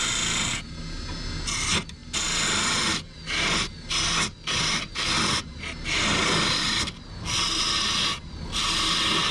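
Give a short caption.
Hand-held gouge cutting a spinning live oak blank on a wood lathe: a loud hissing shear of shavings coming off in repeated passes, each breaking off briefly as the tool lifts away. Many short quick passes.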